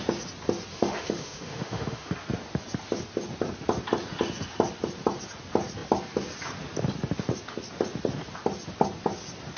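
Writing out equations by hand: a steady run of quick, light taps and short strokes, several a second, in a small room.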